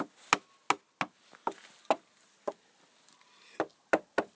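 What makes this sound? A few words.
knocking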